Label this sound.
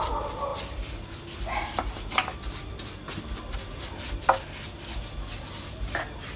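animal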